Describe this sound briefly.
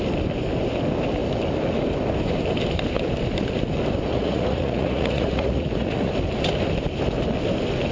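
Mountain bike riding fast down a dirt forest trail: wind rushing over the microphone and tyres rumbling on the dirt, with knocks and rattles as the bike goes over bumps.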